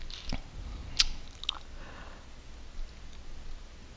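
A few soft, scattered clicks close to the microphone over a faint low hum, bunched in the first two seconds.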